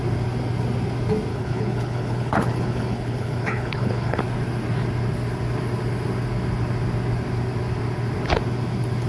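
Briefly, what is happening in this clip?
A steady low mechanical hum, with a few sharp clicks and knocks from handling the food processor's plastic work bowl and the sliced celery in it.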